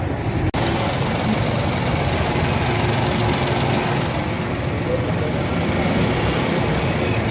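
Toyota Vitz engine idling with the air-conditioning running, and a steady hum and whoosh from the radiator fan. A brief break under a second in marks a cut in the recording.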